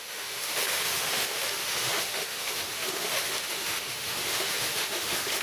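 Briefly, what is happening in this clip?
Hail mixed with heavy rain pelting a concrete sidewalk and lawn: a dense, steady patter of countless small impacts, dipping briefly a few times.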